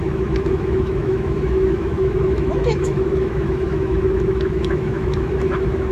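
A steady low mechanical hum with a low rumble beneath it, with a few faint light taps of footsteps on a hardwood floor.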